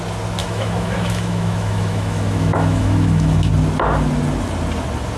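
Chef's knife slicing thin pieces off a block of cheddar cheese and knocking down onto a plastic cutting board, with faint clicks early on and two sharper knocks about two and a half and three and a half seconds in, the second the loudest. A low steady hum runs underneath.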